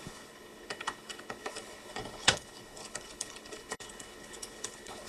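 Small irregular clicks and ticks of a precision screwdriver on the tiny screws and metal shield plate inside an iPhone SE 2020, as the screws over the display connectors are taken out. One sharper click comes about two seconds in.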